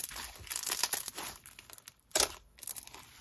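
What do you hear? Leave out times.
Thick, clear-based slime with jelly cubes in it being squished, stretched and pressed by hand.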